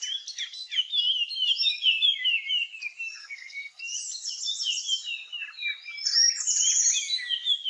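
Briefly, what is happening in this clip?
Puff-throated babblers calling.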